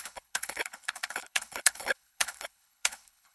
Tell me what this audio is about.
210915 0036 retrokeys OMNI ОрельБК-08 ZX
Vintage keyboard "Орель БК-08" (ZXspectrum replica). Recorder - DR100mk3. Mic - Lom Usi Pro (Pair)
button, click, clicking, clicks, computer, key, keyboard, keys, keystroke, laptop, office, press, pushing, radioshack, tapping, touchpad, type, typewriter, typing, UI, vintage